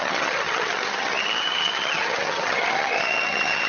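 A live stand-up comedy audience in a theatre applauding steadily after a punchline. Two long, high, steady tones sound over the clapping partway through.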